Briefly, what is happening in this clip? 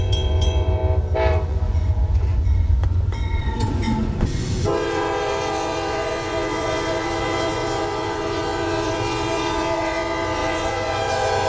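Diesel freight locomotives sounding their multi-note air horn over a heavy low engine rumble.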